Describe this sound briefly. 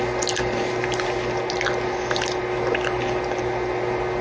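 A person chewing a chocolate cereal bar with marshmallows.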